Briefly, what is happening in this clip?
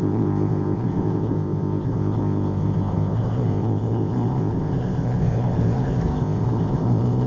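A 2000 Pontiac Firebird Trans Am's LS1 5.7-litre V8 idling steadily through an SLP LM1 exhaust as it warms up after a cold start.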